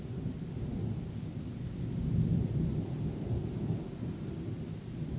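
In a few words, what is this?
thunderstorm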